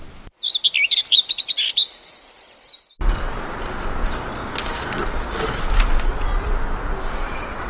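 Small birds chirping rapidly for about two and a half seconds, in high, quick rising and falling notes that stop abruptly. They give way to a steady background noise with a low rumble.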